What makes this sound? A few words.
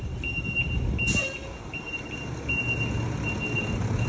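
garbage truck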